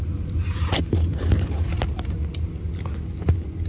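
Wood fire burning inside a homemade tank wood-burning heater, giving about five sharp pops and crackles scattered over a few seconds above a low steady rumble.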